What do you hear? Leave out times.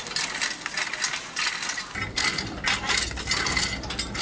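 Hot stones clattering and rattling as a metal rake drags and heaps them over foil-wrapped chickens to bake them.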